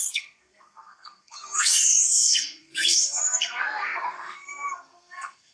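Young macaque screaming: two loud, shrill calls rising in pitch about one and a half and two and a half seconds in, trailing off into quieter whimpering cries.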